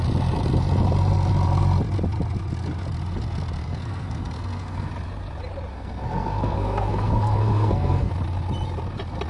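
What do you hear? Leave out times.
JCB 3DX backhoe loader's diesel engine running under load as the front loader digs and lifts soil, revving up and easing off several times.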